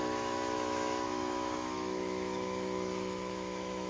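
Battery-powered knapsack sprayer's electric pump running with a steady hum while spraying through the hand lance.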